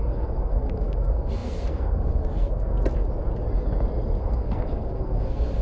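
Outdoor ambience at a tennis court: a steady low rumble with a few faint, sharp knocks scattered through it and a brief hiss about a second in.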